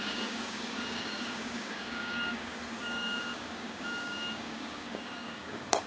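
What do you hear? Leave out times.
A vehicle's reversing alarm beeping at an even pace over a steady low hum.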